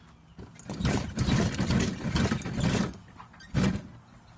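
Irregular rattling and scraping from the tipped-up plastic dump wagon as the harnessed dogs jostle it, then a single sharp knock about three and a half seconds in.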